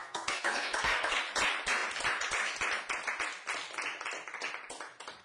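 Audience applauding: many hands clapping, starting abruptly right after the talk ends, then thinning out and stopping near the end.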